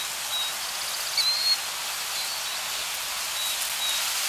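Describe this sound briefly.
Outdoor nature ambience: a steady hiss with faint, short bird chirps scattered through it.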